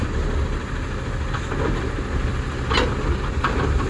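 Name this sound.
garbage truck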